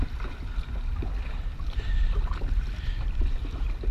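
Kayak paddle strokes in the water, with splashes and drips off the blade, over a low steady rumble.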